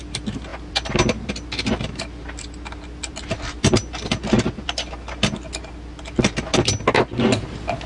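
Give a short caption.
Small metal RC crawler chassis parts clinking and tapping against each other as a chassis rail and its mounts are handled and screwed together with a hand hex driver.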